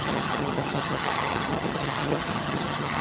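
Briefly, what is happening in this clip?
Steady rumble and rattle of a moving vehicle, heard from inside while it travels.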